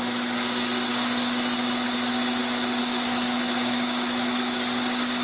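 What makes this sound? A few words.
grinder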